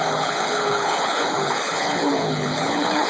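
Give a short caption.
Loud drag-racing engines revving, their pitch rising and falling again and again.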